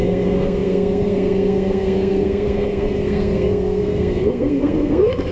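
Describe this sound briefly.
Sport motorcycle engine running at a steady cruise, heard from the saddle with wind noise.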